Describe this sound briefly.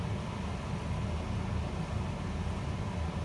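Pot of barley water with pandan and red bamboo leaves at a rolling boil: a steady low rumble of bubbling.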